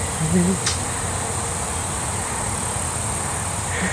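Steady high-pitched insect drone, like crickets or cicadas, in the yard, with a brief human laugh about half a second in and a short sharp sound just under a second in.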